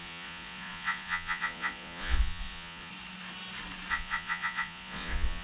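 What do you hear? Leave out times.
RC transmitter beeping as its plus and minus buttons are pressed to step the steering end-point value, in four quick runs of five to eight short beeps. A steady low hum runs underneath, with a few soft thumps.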